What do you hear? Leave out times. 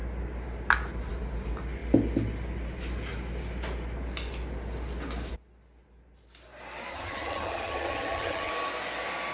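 A hair dryer running steadily with a high whine, blowing wet acrylic paint outward into a bloom.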